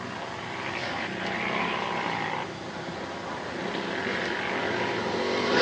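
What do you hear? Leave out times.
Motocross dirt bike engines riding the track, revving up and down repeatedly as the riders work the throttle through turns and jumps.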